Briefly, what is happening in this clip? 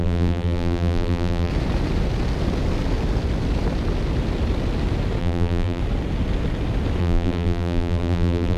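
Steady wind buffeting a hood-mounted microphone on a moving 2018 Ford Mustang GT, with the low rumble of its V8 and the tyres on the road underneath.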